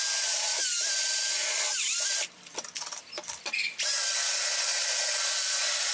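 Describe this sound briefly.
Cordless drill with a foam polishing pad running at low speed against a steel axe head, with a steady motor whine.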